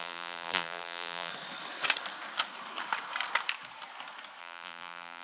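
Hornby model train running close past, a whirring hum with a string of sharp clicks from the wheels and rail joints. It swells to its loudest about two to four seconds in, then fades as the train moves away.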